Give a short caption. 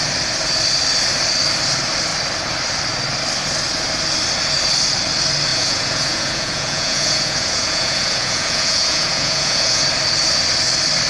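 Eurocopter EC135 rescue helicopter idling on the helipad with its engines running and main rotor turning: a steady high turbine whine over rotor noise.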